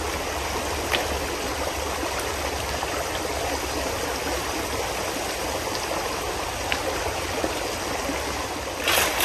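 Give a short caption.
Shallow creek water flowing steadily over rocks and through a gold sluice box.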